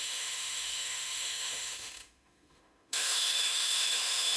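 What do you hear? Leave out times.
BMX cassette hub freewheeling as the wheel spins, its pawls striking the ratchet ring in a fast continuous buzz of clicks.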